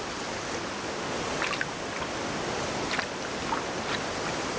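Ocean surf washing steadily onto a sandy beach, with a few faint, brief high sounds over it.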